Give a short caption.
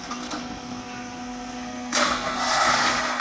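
Double-layer roll forming machine running, its motors giving a steady hum.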